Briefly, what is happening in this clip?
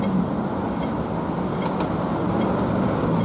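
Hong Kong MTR Light Rail car running on its tracks, a loud steady rumble with a low hum.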